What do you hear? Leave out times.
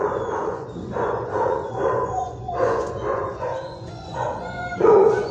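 Dog barking, a series of barks at irregular intervals.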